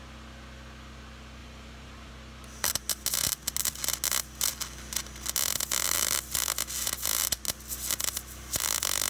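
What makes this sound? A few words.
MIG welder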